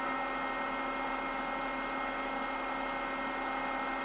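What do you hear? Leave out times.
AEG electric foot massager running steadily: a constant motor hum with several fixed pitches over a whirring hiss, never changing in speed or level.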